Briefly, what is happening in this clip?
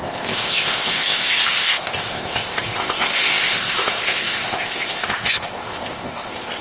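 A whole spice-coated fish frying in hot oil in a pan, sizzling steadily.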